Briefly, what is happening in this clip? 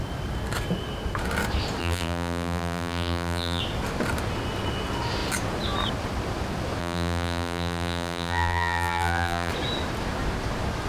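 Sharp clicks and snips of a blade cutting through a pomfret's fins and tail, a few at a time.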